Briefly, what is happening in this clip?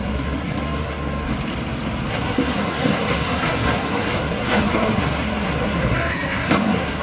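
Heavy earthmoving machinery running steadily: diesel engines of dump trucks, a bulldozer and a wheel loader.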